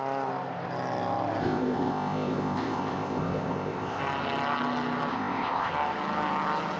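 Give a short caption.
Historic racing cars' engines running hard past a circuit corner, one after another, their pitch climbing and dropping with gear changes and throttle.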